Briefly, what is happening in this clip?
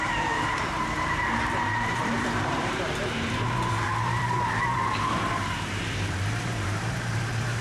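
A competition car's engine being driven hard around a tarmac circuit, heard from trackside as a steady low drone that carries on throughout. People talk over it at times.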